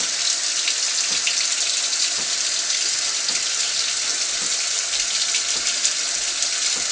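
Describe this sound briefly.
Water running steadily from a faucet into a sink, an even hiss.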